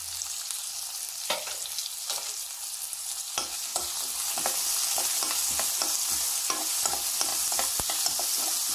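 Chopped onions sizzling in hot oil in a frying pan while a spoon stirs them, with short scrapes and taps of the spoon against the pan. The stirring strokes come thicker and the sizzle a little louder from about three and a half seconds in.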